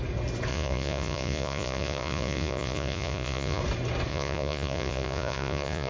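Candy-apple sugar syrup boiling hard in a large steel pot, a faint, steady bubbling and crackle as it is stirred, with a steady low hum underneath. The syrup is almost at 300 degrees, the hard-crack stage.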